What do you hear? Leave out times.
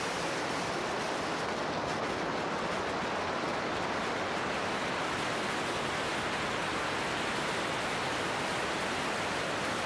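Steady wind rush over the microphone of a motorbike-mounted camera at riding speed: an even hiss with no engine note standing out.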